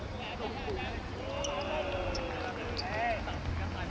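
Football being kicked and bouncing on an artificial pitch, a few short knocks, with players calling out across the field. A steady low rumble runs underneath.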